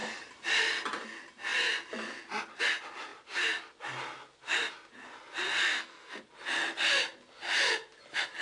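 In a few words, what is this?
crying woman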